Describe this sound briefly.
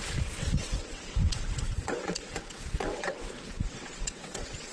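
Mountain bike being ridden over a dirt trail.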